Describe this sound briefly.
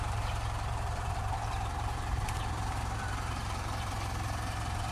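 Mitsubishi Montero Sport's 2.5-litre turbodiesel engine idling steadily, a low, even rumble.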